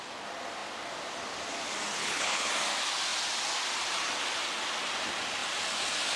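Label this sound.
car tyres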